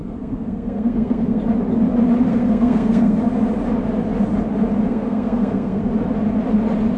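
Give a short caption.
Nagoya Municipal Subway 5050-series train, with Hitachi GTO-VVVF control, running through the tunnel.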